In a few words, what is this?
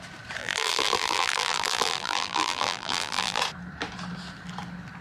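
dog eating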